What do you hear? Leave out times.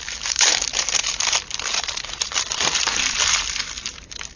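Hockey card packs being handled and torn open.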